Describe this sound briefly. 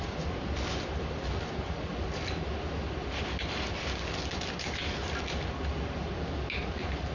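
Scissors snipping away the paper liners around the tops of metal tins, in short, sharp, irregular snips with paper crinkling.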